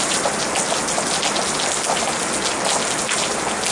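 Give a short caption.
Steady rain falling, with many individual drops striking a hard surface as sharp little ticks over an even hiss.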